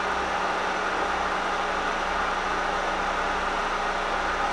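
Horizontal milling machine running steadily at idle, its arbor turning a roughing slab-mill cutter that is not yet cutting, as the cutter is touched off against the work with a slip of paper. An even motor-and-spindle hum with a constant low tone.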